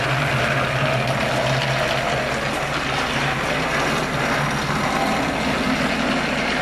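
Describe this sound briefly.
Battery-powered TrackMaster Royal Spencer toy train running on plastic track: the steady whirr of its small electric motor and gears, with the wheels and cars clattering along the rails, growing louder and fainter in turn.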